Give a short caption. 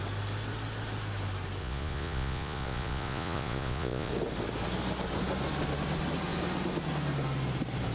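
Land Rover Defender pickup's engine running steadily at low revs as the truck crawls through a deep rut.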